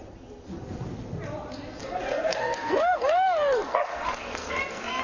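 A high-pitched, excited voice calling out in rising and falling glides, loudest around the middle, with quieter voices around it.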